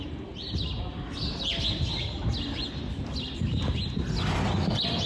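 Horse cantering on a sand arena floor: muffled hoofbeats that grow louder about three and a half seconds in as the horse comes close.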